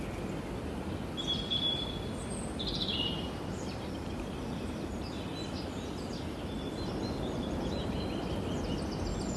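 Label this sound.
birds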